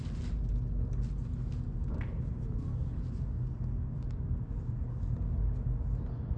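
Steady low rumble of road traffic on the bridge overhead, with a few faint clicks.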